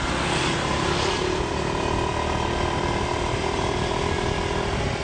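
A motor vehicle driving along a road: a steady, loud rumble of engine and road noise.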